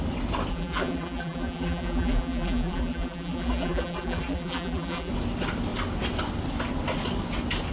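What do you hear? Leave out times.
Pigs chewing and smacking as they eat beets from metal bowls: an irregular run of small wet clicks, over a faint steady low hum.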